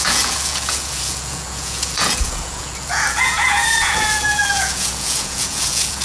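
A rooster crowing once, a call of about two seconds, starting about three seconds in. Just before it comes a single sharp knock.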